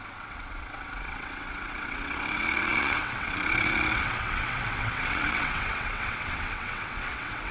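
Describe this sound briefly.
Dual-sport motorcycle engine running under way, its pitch climbing in short runs several times as the rider accelerates and shifts, under heavy wind rumble on a helmet-mounted camera microphone.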